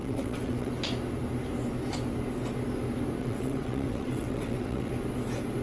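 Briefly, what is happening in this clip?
Steady mechanical hum with a thin high tone above it, and scattered short crunches and clicks as a white-tailed deer chews carrots taken from the hand.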